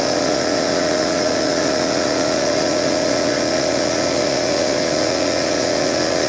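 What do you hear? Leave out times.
Loud shop air compressor running with a steady, pitched hum, mixed with the hiss of compressed air rushing through the air-powered desoldering gun's vacuum as its trigger is pulled.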